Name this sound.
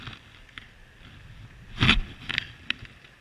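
fishing handling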